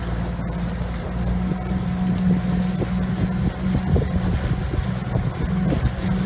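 Small boat's outboard motor running steadily at speed, with rushing water and wind on the microphone. Irregular short thumps come through the hull noise.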